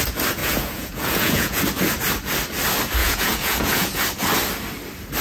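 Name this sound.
hands rubbing leather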